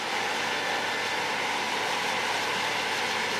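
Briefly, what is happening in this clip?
John Deere X9 1100 combine harvester running steadily under load while harvesting wheat: a continuous machine drone and rush with a few steady whining tones.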